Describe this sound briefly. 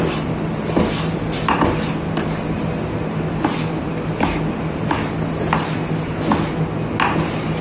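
Butcher's knife slicing through fresh pork and tapping a plastic cutting board.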